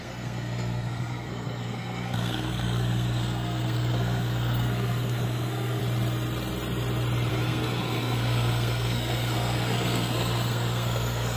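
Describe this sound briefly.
Farm tractor diesel engine running at a steady speed while pulling a trolley loaded with earth.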